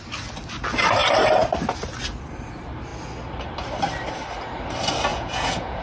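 Brief rasping, rubbing handling noise, loudest about a second in with a few small clicks, then a couple of fainter rubs as a hand and the camera move around metal pressure lanterns.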